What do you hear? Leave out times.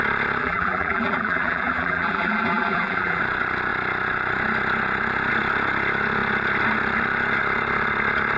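Maytag Model 72 twin-cylinder two-stroke washing-machine engine running steadily under load on a homemade motor bicycle as it is ridden. Its pitch shifts with engine speed a couple of times.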